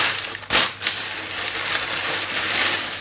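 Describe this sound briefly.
Plastic bags and cling film crinkling and tearing in irregular bursts as they are slit with a knife and peeled by hand off a whole salted fish.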